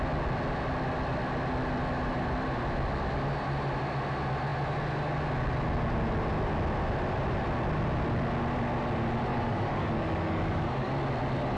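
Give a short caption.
Small electric motors and propellers of a radio-controlled aircraft running steadily right next to the onboard camera's microphone: a loud, unbroken whirr with a thin high whine over it.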